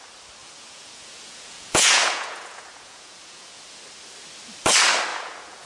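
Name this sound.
pistol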